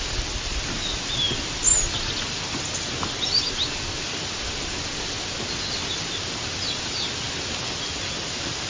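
Steady hiss of falling rain, with a scatter of short, high bird chirps over it; the loudest chirps come about one and a half and two and a half seconds in.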